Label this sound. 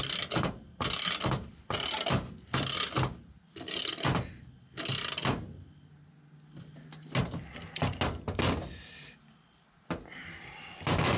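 ratchet wrench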